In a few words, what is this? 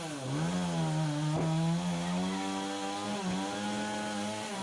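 chainsaw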